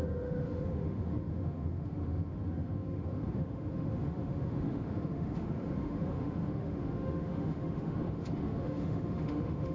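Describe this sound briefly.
Airbus A321 cabin noise in flight: the steady drone of the jet engines and rushing air with a constant hum.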